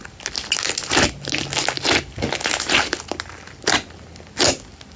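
Glossy slime being squished, folded and pressed by hand: a dense run of sticky clicks and crackles, then a few louder single pops near the end.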